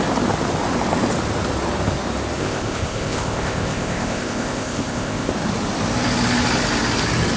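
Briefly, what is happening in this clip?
Diesel-electric KiYa E195 rail transport train running slowly away, its engine a steady low drone under a wash of traffic noise.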